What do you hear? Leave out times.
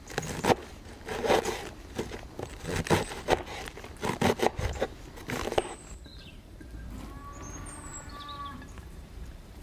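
Kitchen knife shredding a cabbage wedge on a wooden cutting board.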